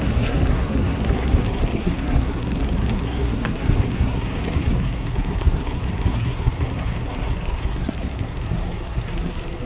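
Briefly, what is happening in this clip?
Steady low rumble of motor traffic.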